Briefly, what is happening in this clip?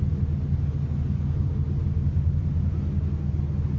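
Boat engine running steadily underway, a loud low drone, with water rushing past in the wake.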